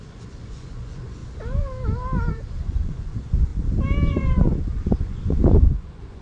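Brown tabby-and-white cat meowing twice: a wavering call about one and a half seconds in and a longer one that falls slightly in pitch about four seconds in. A low rumble of noise runs underneath, loudest just after the second meow.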